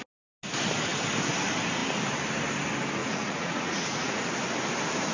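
Steady rush of city traffic noise, even and unchanging, after a brief dropout to silence near the start.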